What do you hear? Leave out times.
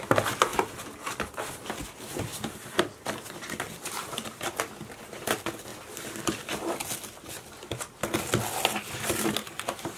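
Two-month-old golden retriever puppies vocalizing in rough play, with cardboard crackling and tearing as they bite and pull at boxes. There are many short sharp noises throughout.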